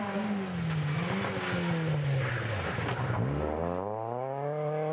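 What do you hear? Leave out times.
Rally cars, VW Golfs among them, driven flat out in a run of short clips. The engines rev high, their pitch climbing through each gear and dropping back at every shift or lift, with abrupt jumps in sound where the clips cut.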